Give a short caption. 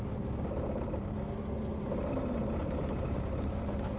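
Caterpillar C13 ACERT diesel engine of a 2007 MCI D4500CL coach, heard from on board while the bus is driving. It is a steady low drone with road noise, growing gradually a little quieter.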